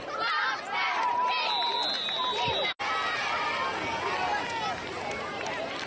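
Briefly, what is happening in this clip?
Sideline crowd of spectators and players shouting and talking over one another.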